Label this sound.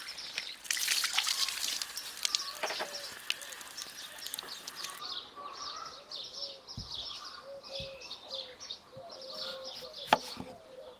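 pouring water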